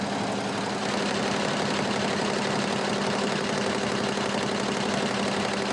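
A 20-head industrial embroidery machine running, a steady mechanical hum with a dense, even clatter from the needles, a little louder from about a second in.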